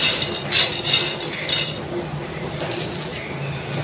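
Dry-roasted small prawns rustling and scraping against a pan as they are moved around by hand. There are several quick crisp scrapes in the first two seconds, then a fainter, steadier rustle.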